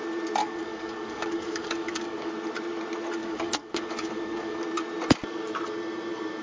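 Hand pop-rivet gun setting a rivet into a thin metal can: small metallic clicks and taps, then a single sharp snap about five seconds in as the rivet's mandrel breaks off. A steady low hum runs underneath.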